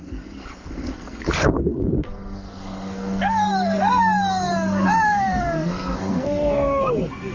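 Jet ski engine running and revving up and down repeatedly as it tows a banana boat, with water splashing close by about one and a half seconds in.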